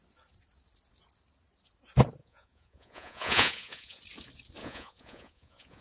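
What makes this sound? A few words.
tarp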